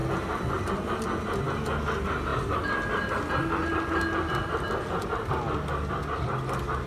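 Large-scale garden model train running along its track: a quick, even clatter from the small locomotive and its wagons.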